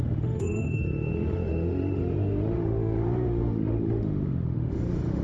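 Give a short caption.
Engine of a Kawasaki KLX110 pit bike, a small single-cylinder four-stroke, heard from on board while riding a dirt trail. It revs up and down continuously with the throttle and gear changes, with other dirt bikes close by.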